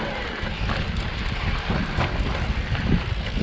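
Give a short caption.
Specialized Turbo Levo e-mountain bike riding over a rough trail: steady rumble and rattle from the tyres and bike, with wind on the microphone.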